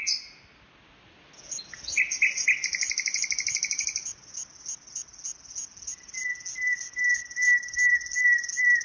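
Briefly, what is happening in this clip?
Birds chirping and calling in short phrases, including a quick run of repeated notes, over a continuous high, rapidly pulsing insect buzz.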